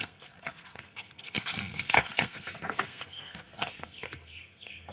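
Paper pages of a picture book being turned and handled: irregular rustles and soft taps, busiest about two seconds in.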